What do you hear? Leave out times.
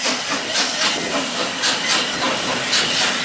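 Steam locomotive working a passenger train past, its exhaust beating and steam hissing.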